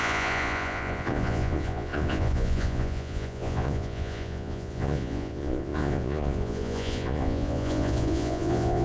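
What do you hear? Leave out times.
Seibu 2000-series field-chopper electric train pulling away from a station.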